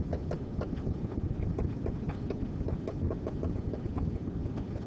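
A pen stylus tapping and clicking on a writing screen while words are handwritten: a quick, irregular run of light clicks, several a second.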